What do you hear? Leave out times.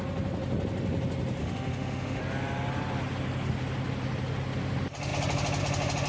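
Boat engine running steadily, a low even drone with a knocking beat.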